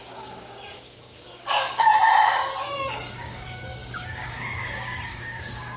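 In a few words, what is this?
rooster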